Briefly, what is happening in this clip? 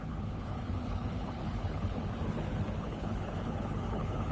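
Crawler bulldozer diesel engine running steadily as it pushes soil, a continuous low engine hum.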